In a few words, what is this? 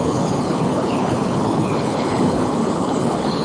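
outdoor ambience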